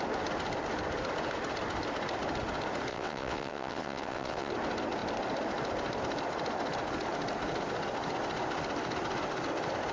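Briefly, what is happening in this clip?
A 1-inch-scale live-steam Pacific locomotive and train running steadily along miniature track: a loud, even rush of running noise with the wheels clattering on the rails.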